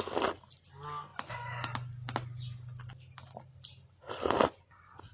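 Close-miked slurping of passion fruit juice and seeds, two loud slurps about half a second in and about four and a half seconds in, with crunching and chewing of the seeds between them.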